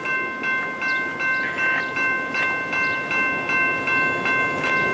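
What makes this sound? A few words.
crossing bell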